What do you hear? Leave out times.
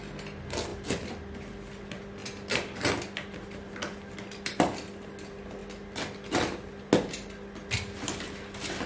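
A strapped cardboard box being unpacked by hand: plastic packing straps and cardboard flaps handled, giving scattered sharp knocks and clicks with two longer spells of rustling and scraping, over a steady low hum.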